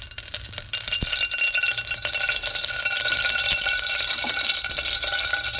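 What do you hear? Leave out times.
Cooking oil heating in a steel pot over a gas flame, sizzling and crackling.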